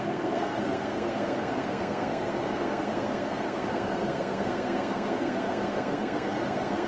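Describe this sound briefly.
Steady, unchanging drone of hum and hiss, like a machine running continuously, with no change in level or pitch.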